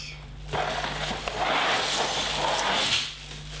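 Cardboard LEGO set box being opened, with the plastic bags of bricks sliding out onto the cloth-covered table: a rustling that starts about a second in and lasts a little over two seconds. A steady low hum runs underneath.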